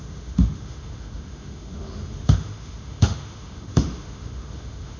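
A fist banging on a tram's closed door: four heavy thumps, one about half a second in, then after a pause three more about three-quarters of a second apart, over a steady low rumble.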